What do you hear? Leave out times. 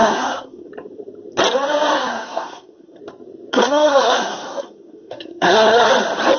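Cheap Asda Smart Price stick blender run in five short bursts in a pot of chunky vegetable soup, its motor pitch wavering and sliding while it runs.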